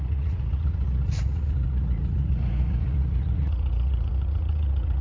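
An engine running steadily, a low drone that shifts slightly in pitch near the end, with one short click about one and a half seconds in.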